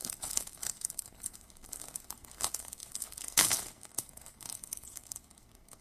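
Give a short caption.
Crinkling and crackling of a plastic Oreo cookie packet handled by gloved hands.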